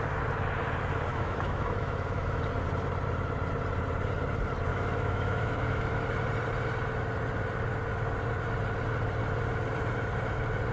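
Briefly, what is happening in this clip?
Moto Guzzi V7's air-cooled transverse V-twin running at a steady cruise, its pitch and level hardly changing.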